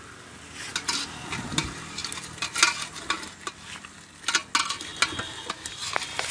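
Metal ladle stirring chicken in an aluminium pot of steaming liquid, scraping and clinking against the pot in irregular strokes that start about a second in, over a steady sizzling hiss.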